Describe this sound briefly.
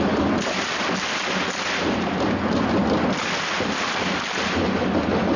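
A large stadium crowd of football supporters chanting and clapping in rhythm.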